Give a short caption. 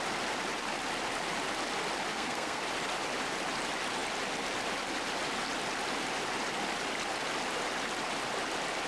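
Creek water running over a shallow stony riffle, a steady even rush.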